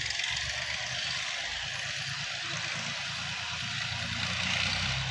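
Massey Ferguson 240 tractor's three-cylinder diesel engine running steadily under load as it pulls a disc plough through the soil, with a steady hiss above the engine note.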